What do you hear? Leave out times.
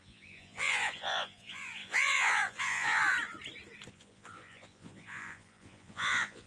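A flock of house crows cawing, harsh calls coming one after another and overlapping as they compete over food.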